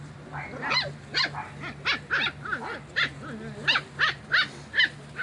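Six-week-old puppies yipping and barking: a quick run of short, high-pitched yips, about three a second, starting about half a second in. A steady low hum runs underneath.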